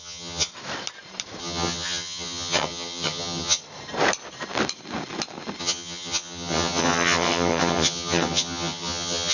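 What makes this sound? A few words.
hammer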